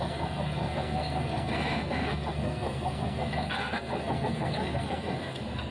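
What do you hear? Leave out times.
Shantui crawler bulldozer's diesel engine running steadily under load as the dozer pushes sand. The sound cuts out abruptly for a moment a few times.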